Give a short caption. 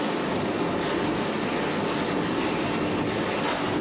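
Textile mill machinery running: a loud, steady din with many small clicks scattered through it.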